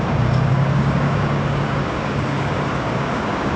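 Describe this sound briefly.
Steady street traffic noise.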